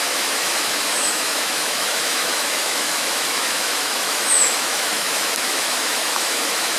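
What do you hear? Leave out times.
Shallow mountain stream rushing steadily over a stony bed.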